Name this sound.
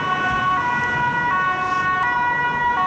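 ambulance siren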